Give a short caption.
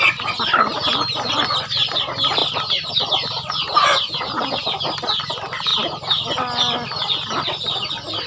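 A flock of chickens pecking grain from a trough, with a rapid, continuous patter of beaks striking the grain and trough and scattered soft clucks.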